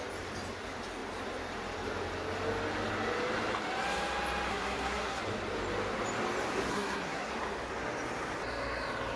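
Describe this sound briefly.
Small crawler bulldozer's diesel engine running under load as it pushes soil, with a steady low drone.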